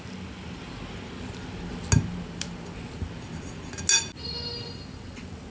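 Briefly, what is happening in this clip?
Metal spoons clinking in a ceramic mixing bowl while scooping thick cookie dough: a few scattered clinks.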